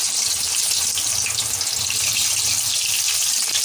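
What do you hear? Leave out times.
Coated chicken pieces deep-frying in hot oil in a pan.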